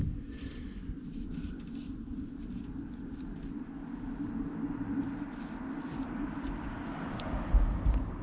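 Steady outdoor background hum, with a vehicle passing that swells in the middle and fades. There are scattered small clicks, and a thump about seven and a half seconds in.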